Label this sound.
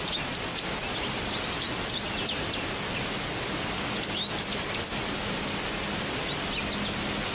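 bird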